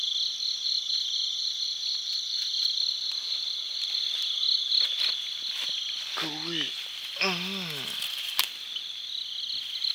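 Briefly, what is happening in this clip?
Crickets in a steady night chorus, a constant high trill with a fine pulsing texture, over scattered rustles and soft steps through grass.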